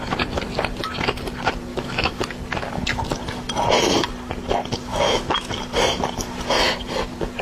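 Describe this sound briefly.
Close-up eating sounds of a person chewing and biting into noodles and a chicken drumstick in sauce: many short clicks with louder bursts scattered throughout. A steady low hum runs underneath.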